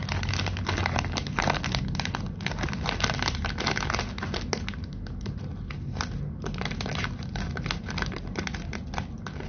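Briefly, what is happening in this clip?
Plastic wrapper of a wafer-cone snack crinkling in bursts as it is handled and torn open by hand, with a couple of quieter pauses.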